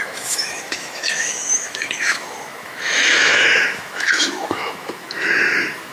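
A sleepy man whispering the time, with soft mouth clicks, then a long breathy yawn about two and a half seconds in and another yawn beginning near the end.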